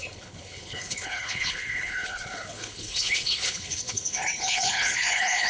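A rooster crowing faintly, in long arching calls, with quick high bird chirps in the second half.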